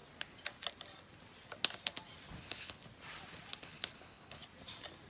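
Wood fire crackling: faint, irregular sharp pops and ticks from burning sticks.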